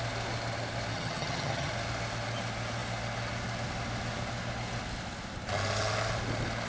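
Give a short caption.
Bizon Z056 combine harvester's diesel engine and threshing gear running steadily under load while cutting grain.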